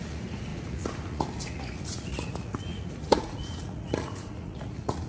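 Tennis ball being served and then struck back and forth with rackets in a doubles rally on a hard court, with sharp, irregular hits and bounces, the loudest about three seconds in, and players' footsteps on the court.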